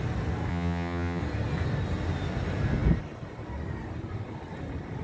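Steady low rumble of distant city traffic. About two and a half seconds in there is a thump, and after it the rumble is quieter.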